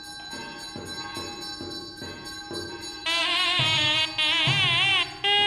Shri Kaushika Balasubramanya Swamy Murugan Temple
Cérémonie
Puducherry, India, 8 April